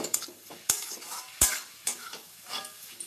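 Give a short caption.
Leafy greens sizzling as they stir-fry in a metal wok, with a flat spatula scraping and knocking against the pan.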